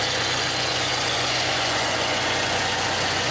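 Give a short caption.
Mitsubishi D1650 compact tractor's diesel engine running steadily at idle.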